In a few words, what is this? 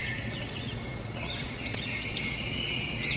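birds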